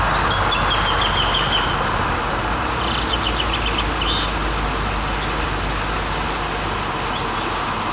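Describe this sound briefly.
Small birds chirping and trilling on and off over a steady background hiss that slowly fades.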